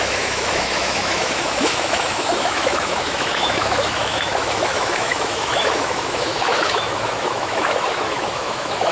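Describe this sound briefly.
People wading through a shallow stream, the water splashing and sloshing around their legs with each step over the stream's steady flow.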